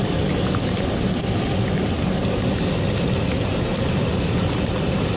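Rooftop HVAC unit running just after being switched back on, with a steady rush of air being sucked in at the seams near the base corner of the unit over a low hum. This inward air leak is the sign the owner takes for the unit pulling in air, and maybe water, where it shouldn't.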